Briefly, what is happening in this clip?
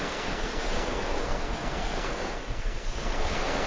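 Sea waves washing on the shore, with wind buffeting the microphone as a low rumble.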